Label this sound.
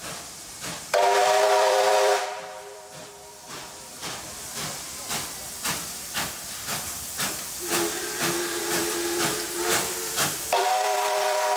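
steam locomotive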